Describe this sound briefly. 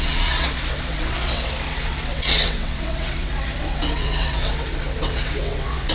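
Steel slotted spoon scraping and clinking against a steel kadhai in irregular strokes, stirring chopped okra to mix in the spices.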